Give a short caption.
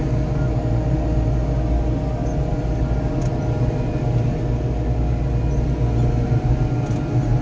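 White 145 diesel tractor engine running steadily under load, heard from inside its cab, with a combine harvesting corn alongside blended into the drone.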